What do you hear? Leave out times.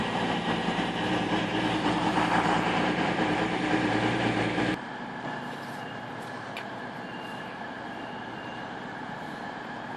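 Virgin Trains Class 221 Super Voyager diesel-electric unit running into the platform close by, its underfloor diesel engines and wheels loud and steady.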